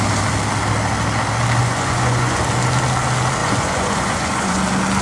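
A heavy engine, likely a fire engine's, runs steadily at the scene. Its low hum steps up in pitch about four seconds in, over a steady hiss of hose spray.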